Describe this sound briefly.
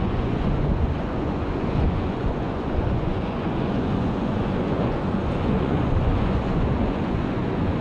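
Rushing river whitewater splashing steadily around a wildwater racing kayak running down rapids, with wind rumbling on the microphone.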